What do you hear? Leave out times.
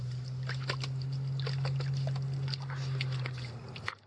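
Icelandic Sheepdog puppies splashing and paddling in the water of a plastic wading pool: many short, irregular splashes and sloshes.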